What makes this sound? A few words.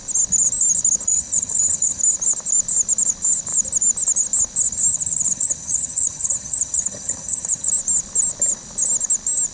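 bird nestlings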